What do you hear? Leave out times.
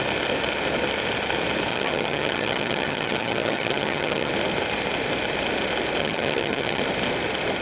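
Buell 1125R's V-twin engine running steadily at cruising speed, heard from on board the moving motorcycle with road and wind noise.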